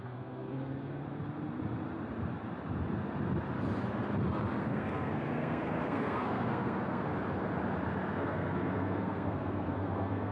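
Road traffic: cars driving past on a wide multi-lane road, the rushing tyre and engine noise building to its loudest about three and a half to six and a half seconds in.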